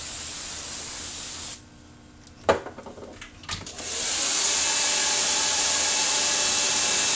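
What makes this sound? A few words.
hair dryer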